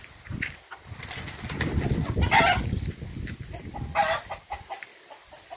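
Birds calling, with two short rough calls about two and a half and four seconds in, over a low rumble on the microphone.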